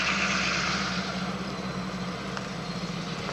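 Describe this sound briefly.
An engine running steadily, a low hum.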